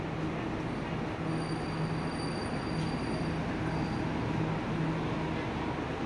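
Passenger train's coaches rolling slowly past as the train pulls into the station: a steady rumble of wheels on rail, with a faint high-pitched squeal for about two and a half seconds near the middle.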